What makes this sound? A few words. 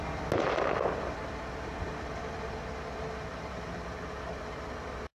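bang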